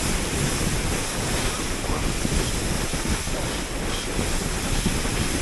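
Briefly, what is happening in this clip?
Wind buffeting the microphone: a steady rushing noise, heavy and gusty in the low end.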